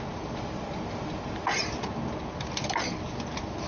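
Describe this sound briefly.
Steady low hum inside a stopped E2 series Shinkansen carriage, broken by two short sharp sounds.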